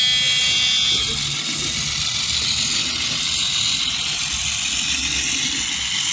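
Model Alco diesel locomotive with a sound decoder running along the track: the small-speaker diesel engine sound mixed with the whir of its electric motor and the wheels on the rails.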